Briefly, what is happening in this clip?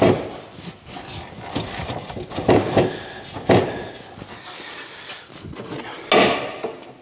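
Irregular knocks and clunks of tools and steel being handled around a new chassis rail section set on a screw jack, about eight in all.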